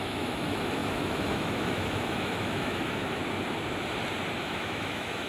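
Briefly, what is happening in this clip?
Steady rushing noise of ocean surf.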